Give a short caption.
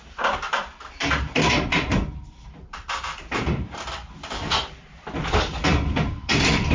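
Steel C-channel of an overhead garage storage rack knocking and clattering against the ceiling-mounted brackets as it is lifted and slotted into place: a run of irregular knocks.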